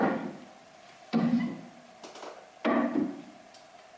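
Objects being set down and shifted on a bookcase shelf: three knocks about a second and a half apart.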